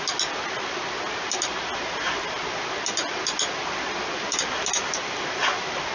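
Computer mouse buttons clicking: short sharp clicks, mostly in quick pairs, every second or so.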